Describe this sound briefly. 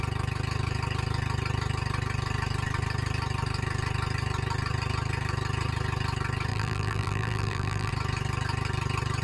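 A few clicks and knocks as a flushing muff is clamped onto a Yamaha 50 hp four-stroke outboard's lower unit.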